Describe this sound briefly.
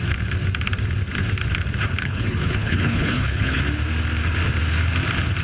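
Dirt-track race truck's engine running hard under racing load, picked up by the onboard camera along with wind and tyre noise. The engine note rises and falls in the first part.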